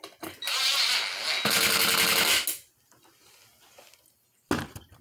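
Cordless drill driving a screw into a ceiling fan mounting bracket: the motor whines for about a second, then runs louder with a rapid, even rattle for about another second. A single sharp knock follows near the end, with a few light clicks after it.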